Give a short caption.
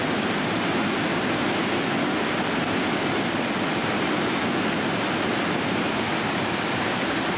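Debris flow of mud, water and stones surging down a gully in loose moraine: a steady, loud rushing noise.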